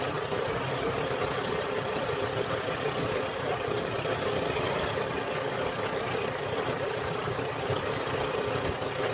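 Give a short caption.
Motorized outrigger boat's engine running steadily while under way at sea.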